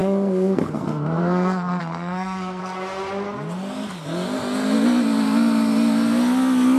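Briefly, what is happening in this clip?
Rally car engines at full throttle: one car passes close.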